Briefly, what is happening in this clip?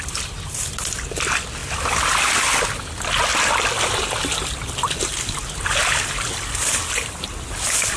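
Matted grass, vines and roots being torn from a canal bank by hand, with rustling and snapping and muddy water sloshing and dripping around a man wading in the shallows.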